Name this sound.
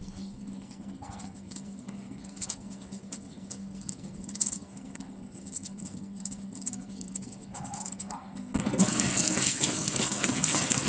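water tap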